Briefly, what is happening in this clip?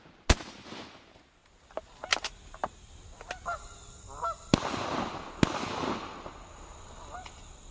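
Canada geese honking and clucking in repeated calls.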